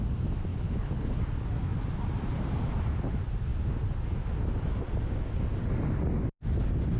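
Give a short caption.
Wind buffeting the microphone, with a steady wash of ocean surf underneath.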